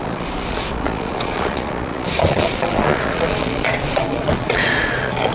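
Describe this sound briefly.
Refuelling handling noises: small clicks as the fuel cap of a KTM Duke 390 is unlocked and opened.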